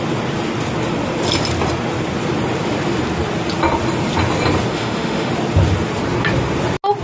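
Sauce sizzling in a nonstick wok as a silicone spatula stirs chicken pieces through it, with a couple of light knocks of the spatula against the pan. The sound cuts out for an instant near the end.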